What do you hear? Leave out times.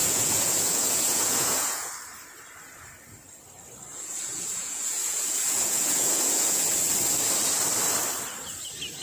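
Small sea waves breaking and washing up and back on a gravel beach.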